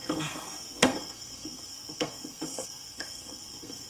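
Crickets trilling steadily in the background, with clicks and a short scrape of the metal wiper linkage being worked by hand; one sharp click about a second in is the loudest sound.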